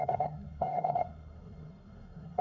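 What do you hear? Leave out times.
Morse code practice tone, a steady beep of about 700 Hz keyed in dots and dashes, sending random letters, figures and slashes one character after another with short gaps between them. The characters are sent at full speed with the spacing between them shortened, a stage in Farnsworth-style copy training.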